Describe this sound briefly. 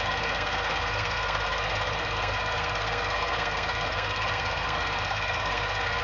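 Steady mechanical whirring with a hiss, even and unchanging throughout.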